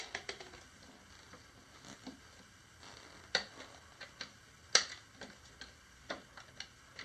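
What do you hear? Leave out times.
Scattered sharp clicks and knocks of hard plastic parts being handled and fitted together on a white plastic dog toy, at irregular intervals.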